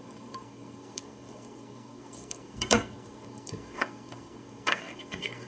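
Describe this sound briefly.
Light, sharp clicks and taps of small metal fly-tying tools at the vise, with the thread being wrapped around the hook.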